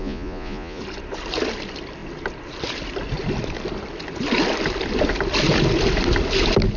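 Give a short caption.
Rapids rushing around a canoe as it runs them.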